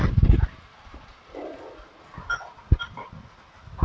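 Soft, already-cooked chickpeas tipped into a pot of frying sofrito: a brief burst of tumbling and wet plopping in the first second, then a few faint clinks.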